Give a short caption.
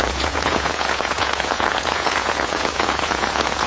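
Steady rain pattering down, a dense, even patter of drops through the whole stretch.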